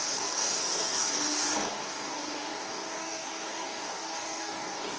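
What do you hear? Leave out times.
Ultrasonic cleaning machine for quartz crystal oscillators running: a steady high-pitched hiss over a lower hum that comes and goes.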